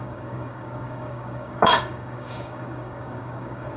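A single sharp clink of something hard striking the glass mixing bowl, with a brief ring, about two seconds in; otherwise a quiet kitchen with a faint low hum.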